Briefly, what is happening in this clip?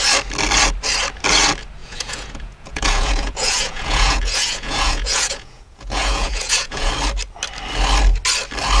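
Round chainsaw file rasping across the steel cutters of a 3/8-pitch chain, hand-sharpening it in quick repeated strokes, with a few short pauses between runs of strokes.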